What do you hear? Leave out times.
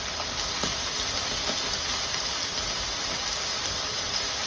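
Lamb chops sizzling faintly in a closed Tefal OptiGrill Elite contact grill: a steady hiss with occasional small pops.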